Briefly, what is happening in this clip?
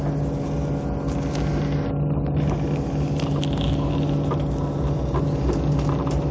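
Commuter diesel railcar heard from inside the cabin.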